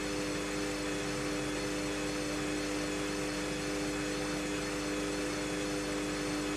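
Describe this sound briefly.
Bush WMNSN612W washing machine spinning its drum at speed.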